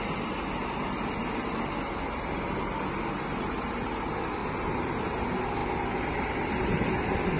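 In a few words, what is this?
bus engine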